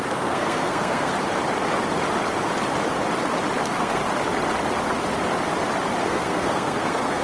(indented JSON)
{
  "title": "白鮑溪, Shoufeng Township - sound of water streams",
  "date": "2014-08-28 11:58:00",
  "description": "sound of water streams, The weather is very hot\nZoom H2n MS+ XY",
  "latitude": "23.89",
  "longitude": "121.51",
  "altitude": "74",
  "timezone": "Asia/Taipei"
}